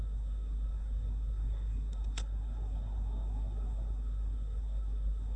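A steady low hum with a thin, faint high tone over it, and a single sharp click about two seconds in.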